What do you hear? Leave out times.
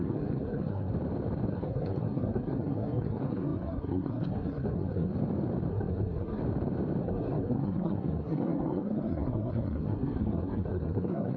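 Off-road motorcycle riding along a dirt trail, its engine and wind on the helmet-mounted microphone making a steady rumble. A few sharp clicks cut through it.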